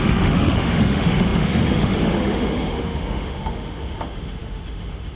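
A steam-hauled train rolling past on the rails, its wheels clicking over the rail joints, the sound fading as it moves away from about three seconds in.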